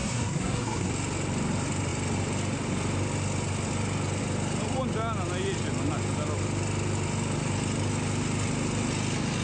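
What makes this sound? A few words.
off-road vehicle engine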